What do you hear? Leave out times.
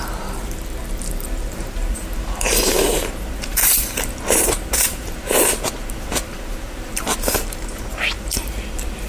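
Close-miked eating of instant noodles in soup.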